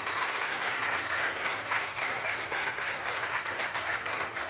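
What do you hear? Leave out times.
Congregation applauding.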